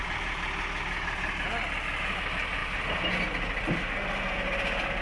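Farm tractor's diesel engine running steadily at idle, a constant low hum with no revving.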